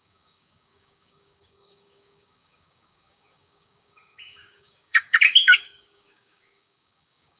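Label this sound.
bulbul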